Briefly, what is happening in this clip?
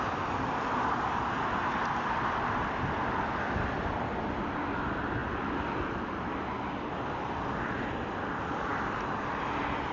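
Jet engine noise from a Boeing 747 freighter taxiing.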